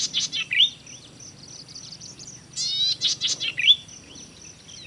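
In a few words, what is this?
cisticola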